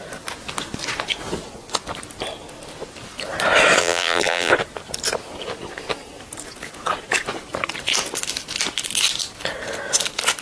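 Close-miked crackling and snapping of a shrimp's shell being peeled off by hand, with one louder crunching spell about three and a half seconds in and a run of sharp clicks later on.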